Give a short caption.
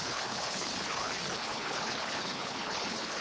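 DJI Phantom 2 quadcopter's motors and propellers whining with a loud, steady hiss, picked up by the camera on the drone itself.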